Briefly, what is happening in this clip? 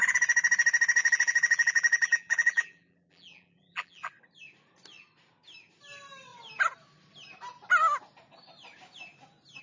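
White-crested laughingthrush calling.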